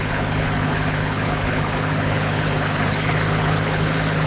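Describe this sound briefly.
Compact farm tractor's engine running steadily while working a tilled food plot with a rear rotary tiller.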